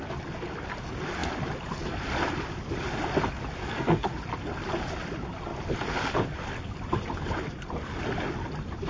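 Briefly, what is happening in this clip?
Water splashing and slapping against the hull of a small wooden Melonseed sailing skiff moving through chop, with wind buffeting the microphone.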